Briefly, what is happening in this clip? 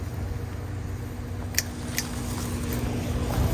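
Hand pruners snipping azalea stems: four short, sharp clicks.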